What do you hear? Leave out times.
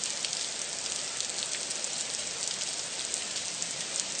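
Heavy rain pouring steadily, with many sharp ticks of drops striking nearby surfaces.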